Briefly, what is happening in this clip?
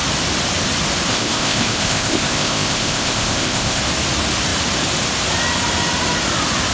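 Large waterfall plunging into a rocky pool, its roar and the churning rapids making a steady, even rush of white noise.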